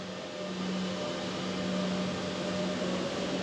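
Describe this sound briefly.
A Madrid Metro series 7400 train running through the station without stopping: a steady rumble of wheels on rail with a constant electrical hum.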